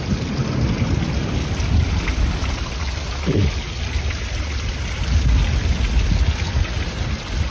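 Steady wash of sea surf and wind on a sandy beach, with low gusts buffeting the microphone.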